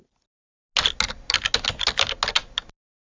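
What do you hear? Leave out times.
Computer keyboard typing.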